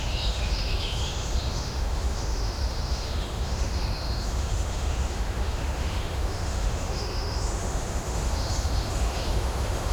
Soundscapes > Nature
A recording from a recent visit to Macclesfield Forest. Morning time.